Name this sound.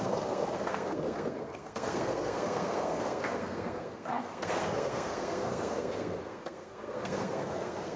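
skateboard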